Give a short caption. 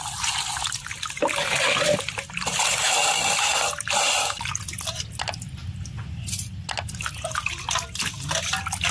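Raw chicken pieces being washed by hand in a stainless steel bowl of water: water sloshing and splashing.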